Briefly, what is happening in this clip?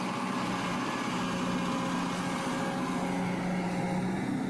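Hydraulic excavator's diesel engine running steadily as it digs sand and loads it into a truck.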